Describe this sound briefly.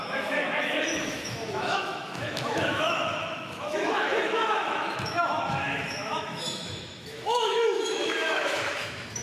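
Live basketball game sound in a large gymnasium: a basketball bouncing on the wooden court, with players' voices and calls throughout.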